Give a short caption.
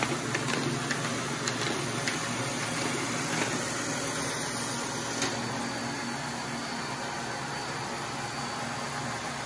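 Paper folding machine running, its motor and air pump humming steadily.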